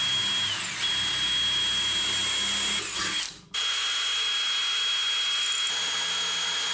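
DeWalt cordless drill boring through steel, a steady high-pitched whine under load. It eases briefly about half a second in, stops for a moment around four seconds, then starts again and runs steadily.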